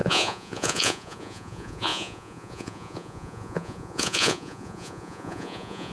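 Tarot cards being shuffled and handled: a few short rustling, slapping strokes of card against card, the loudest a little past the middle.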